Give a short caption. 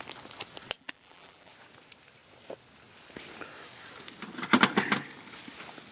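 Sliced onions sizzling in a frying pan on a wood-burning stove, stirred with a metal spoon and tongs that click and scrape against the pan. The clicks come at irregular moments.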